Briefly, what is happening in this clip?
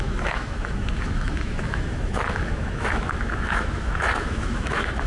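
Footsteps walking on a grit path in an uneven series of short scuffs, over a steady low rumble.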